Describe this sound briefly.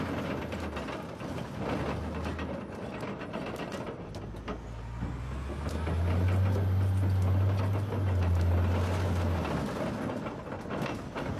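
A Caterpillar D11T bulldozer's diesel engine runs hard as its steel crawler tracks clank and grind over a car, with many sharp cracks and crunches of metal giving way. The deep engine drone swells and drops several times, and a high whine comes and goes with it.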